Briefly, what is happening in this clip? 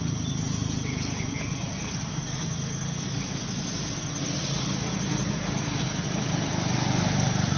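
Steady high-pitched drone of insects, with a low steady hum underneath.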